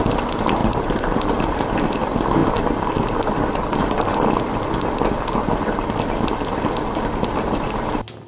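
Pot of water at a full rolling boil, with noodles cooking in it: a steady bubbling with many small pops. It cuts off suddenly near the end.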